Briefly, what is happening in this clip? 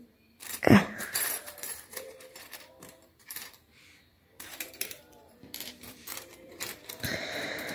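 Small plastic 3D jigsaw puzzle pieces clicking and clattering against each other and the tabletop as they are sorted by hand.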